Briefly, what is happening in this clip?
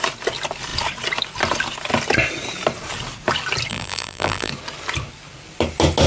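A fork stirring salt into vinegar in a plastic tub, with liquid swishing and small clicks and scrapes against the tub.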